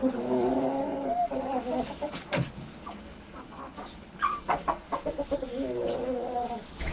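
Rooster making two long, low, wavering clucking calls of about two seconds each, one at the start and another about five and a half seconds in, with a few sharp taps in between.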